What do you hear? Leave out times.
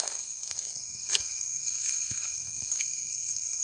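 Steady high-pitched chorus of night insects calling, with footsteps and the rustling and snapping of leaves and stems as someone pushes through brush. There are a few sharper clicks.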